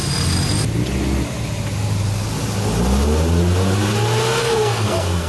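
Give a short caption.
Off-road 4x4's engine revving hard while the vehicle is bogged in deep mud.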